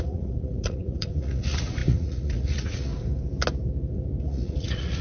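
Low steady rumble inside a car cabin, with a few sharp clicks and taps from a hand handling the phone that is recording.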